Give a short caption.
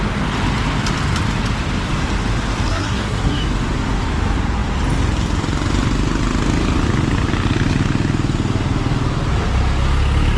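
Road traffic and vehicle noise: a low engine rumble with tyre and road noise, swelling a few times as vehicles speed up or pass.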